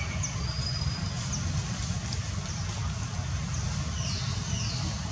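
Outdoor ambience: a steady low rumble with a few faint, short high chirps and downward-sliding whistles over it.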